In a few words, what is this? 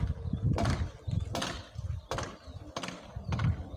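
hammering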